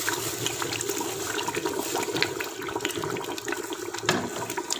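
Kofta curry gravy bubbling in an open aluminium pressure-cooker pot, with a steady run of small crackles and pops. The liquid sloshes as the pot is shaken by its handles instead of being stirred, so the raw-mince koftas stay whole. One soft knock comes about four seconds in.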